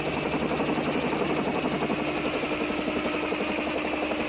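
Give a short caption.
Helicopter taking off and flying away.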